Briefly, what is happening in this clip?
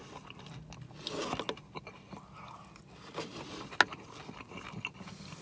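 A man quietly chewing forkfuls of a cilantro-lime cauliflower rice bowl, with soft mouth sounds and scattered light clicks.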